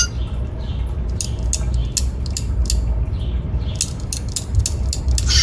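About ten sharp, irregular plastic clicks from a Zhu Zhu Pet's code-reader switches being pressed by hand to test newly resoldered code-reader wires, with a short hiss near the end.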